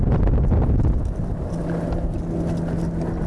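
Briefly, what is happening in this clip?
Motorboat engine running at a steady pitch.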